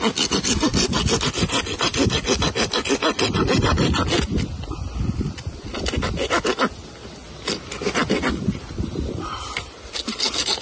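Saw cutting through a deer's neck bone to take off the antlered head, in quick, even rasping strokes with a couple of short pauses.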